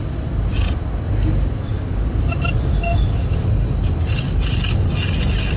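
Cats scuffling on a smooth floor: light scrapes and scuffs over a steady low rumble, busiest in the last couple of seconds, with two short faint squeaks about two and a half seconds in.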